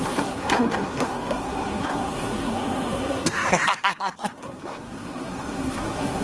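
Caterpillar 324 long-reach excavator running, its diesel engine and hydraulics humming steadily as the boom holds the bucket high. About halfway through, a short burst of choppy rustling on the microphone.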